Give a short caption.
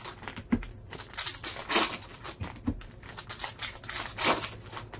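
Foil wrappers of 2022 Bowman Chrome baseball card packs being torn open by hand.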